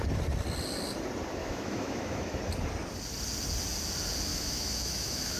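Outdoor ambience with a low rumble of wind on the microphone. About halfway through, a steady high-pitched buzz sets in and holds.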